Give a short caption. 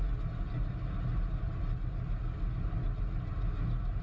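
Radial piston engines of a C-47 transport running at a steady idle, a loud continuous low drone with no change in speed.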